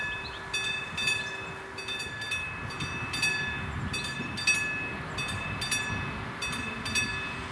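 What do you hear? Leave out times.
Classic electric warning bell of an AŽD Praha level crossing ringing in a fast, even series of strikes while the crossing is activated for an approaching train.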